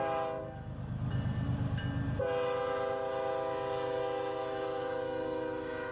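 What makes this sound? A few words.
freight train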